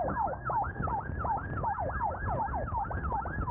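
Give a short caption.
Emergency vehicle siren in a fast yelp.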